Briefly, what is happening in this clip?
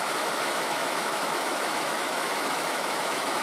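Flowing stream water rushing steadily, an even unbroken noise.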